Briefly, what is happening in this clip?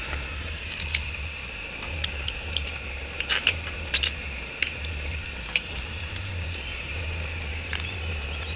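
Scattered light clicks and taps of wooden tongs and food being laid on the grate of a small stainless-steel portable gas grill, over a steady low rumble.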